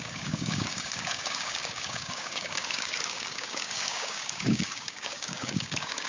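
Feeding catfish thrashing and splashing at the surface of a crowded pond: a steady crackling slosh of many small splashes as they take scattered feed.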